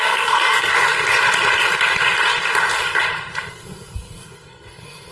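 Audience applauding in an auditorium: many hands clapping together. The clapping fades away about three and a half seconds in.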